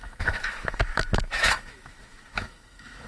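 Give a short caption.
Close scraping and rustling with many sharp clicks and knocks: handling noise rubbing at a helmet-mounted camera.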